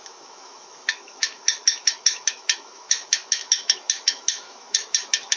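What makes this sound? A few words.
screwdriver tapping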